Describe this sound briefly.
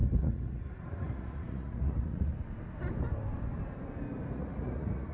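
Wind buffeting the microphone of a selfie camera on a swinging Starflyer chair ride, a steady low rumble.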